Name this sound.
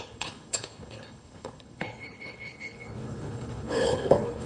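measuring cup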